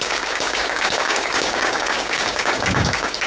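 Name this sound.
applause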